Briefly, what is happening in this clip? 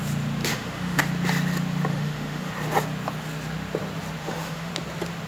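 A small thin-cardboard box being handled and opened by hand: scattered taps, scrapes and clicks as the sleeve slides off and the lid flap is lifted, over a steady low hum.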